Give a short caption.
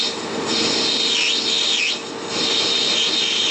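Metal lathe parting off a brass workpiece.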